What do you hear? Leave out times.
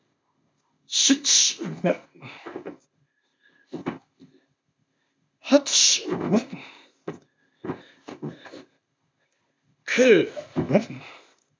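A man's kiai shouts of "men!" as he strikes with a bamboo shinai during a set of men-strike practice swings.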